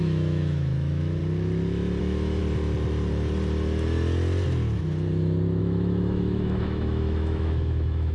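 Ducati Monster's L-twin engine from the rider's seat, dipping briefly, then pulling steadily up in pitch until a sharp drop about four and a half seconds in, the sign of an upshift, then running fairly steady. A hiss of tyres on wet road and wind sits underneath.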